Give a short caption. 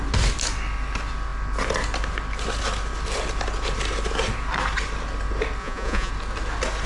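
Cardboard packaging handled: scraping and rustling as the inner cardboard insert is worked out of a reel box.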